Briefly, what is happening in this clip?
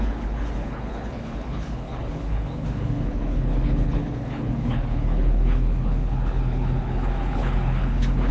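Cable-car gondola riding along its haul rope, heard from inside the cabin.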